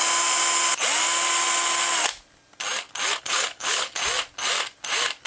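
Cordless drill with a small twist bit boring pilot holes into a carved wooden lure body. The motor whines up to speed and runs steadily for a couple of seconds, then is triggered in a quick series of short spurts, each one spinning up.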